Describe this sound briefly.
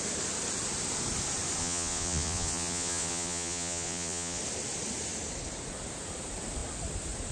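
Stream water rushing steadily, a dense even hiss.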